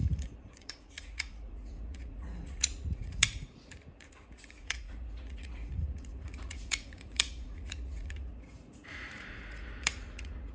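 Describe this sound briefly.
Plastic Megatron transforming figure being handled and worked: irregular clicks and snaps of its plastic parts and joints.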